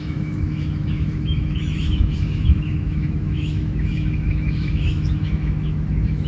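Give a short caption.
Birds chirping again and again over a steady low hum.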